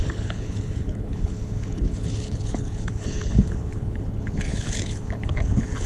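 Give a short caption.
Fillet knife cutting and scraping through a blackfish on a fish-cleaning board: irregular short scrapes and clicks. A steady low engine hum runs underneath.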